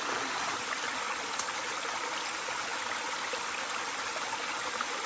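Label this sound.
stream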